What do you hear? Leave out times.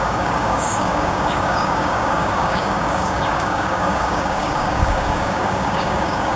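Small garden birds at feeders giving scattered short, high chirps and calls over steady background noise.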